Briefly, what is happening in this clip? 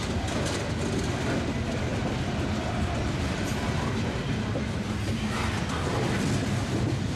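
Covered hopper cars of a freight grain train rolling past.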